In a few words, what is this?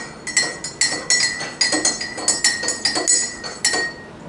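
teaspoon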